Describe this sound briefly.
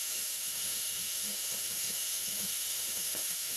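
Water running steadily from a tap onto a paintbrush's bristles and splashing into a sink, with a few short clicks and splashes scattered through it as the brush is worked under the stream.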